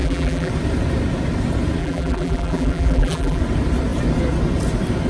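Wind buffeting the microphone: a steady, irregular low rumble.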